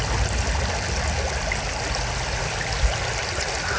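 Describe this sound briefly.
Steady rush and trickle of a shallow, clear creek running over rocks.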